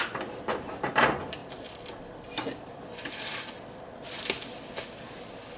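A spatula tapping and scraping against a nonstick frying pan as an egg white is loosened and flipped: a run of sharp taps and knocks, then two longer scrapes about three and four and a half seconds in.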